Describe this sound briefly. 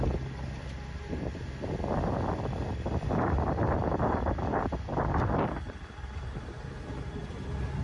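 Wind rushing over the microphone aboard a sailing catamaran under way. The rush is steady with a low rumble.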